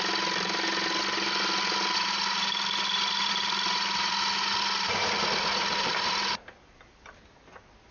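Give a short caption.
Small metal lathe running under power while a tool cuts a thin metal sector arm on the faceplate: a steady motor whine.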